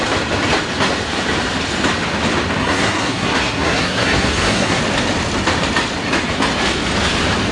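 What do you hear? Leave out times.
Freight cars rolling past close by, wheels clicking over the rail joints in a steady rumble.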